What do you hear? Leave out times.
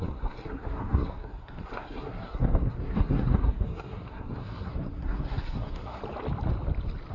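Wind buffeting the microphone over water sloshing against a plastic sit-on-top kayak on a choppy sea, rising and falling in uneven gusts.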